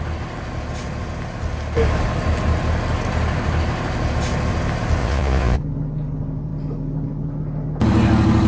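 Tiffin Allegro Bus diesel-pusher motorhome's engine running as the coach moves slowly, a low rumble under a broad rush of noise. The sound shifts abruptly about one and a half, five and a half and seven and a half seconds in. For the last second or so the engine is close and gives a steadier, louder hum.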